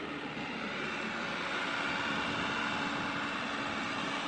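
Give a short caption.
Bobcat E45 mini excavator running steadily as it digs, its engine and hydraulics working.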